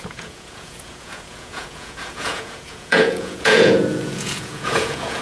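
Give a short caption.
Steel brake pedal cross shaft of a Ford 8N tractor being worked out through its cast-iron housing: sharp metallic knocks and clanks with a short ring.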